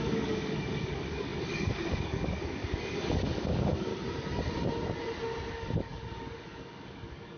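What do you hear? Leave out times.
V-set double-deck intercity electric train passing close by at moderate speed: a rumble of wheels on rail with a steady hum and a quick run of wheel clicks over the rail joints.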